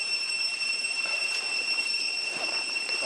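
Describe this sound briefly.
Steady high-pitched insect drone, with leaves and twigs rustling as a young macaque moves through the branches.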